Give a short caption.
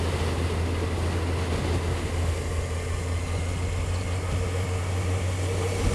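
Touring motorcycle engine running steadily at cruising speed with road noise, heard from the rider's seat.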